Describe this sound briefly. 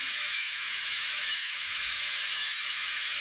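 Saeshin Strong 210 nail drill with its 105L handpiece running at high speed in a steady high whine.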